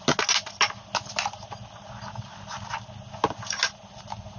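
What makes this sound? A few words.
hand plane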